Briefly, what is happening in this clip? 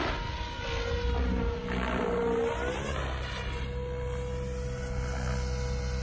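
SAB Goblin Black Thunder electric RC helicopter in flight: a steady high-pitched motor and gear whine with rotor blade swish.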